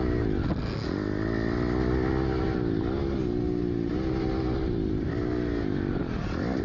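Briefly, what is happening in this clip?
Pit bike's single-cylinder engine heard from on the bike, revving up and dropping off again and again as the rider runs through the gears and rolls off for corners.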